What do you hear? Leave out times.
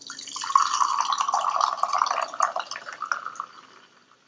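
Fizzy lemon soft drink poured from a can into a glass.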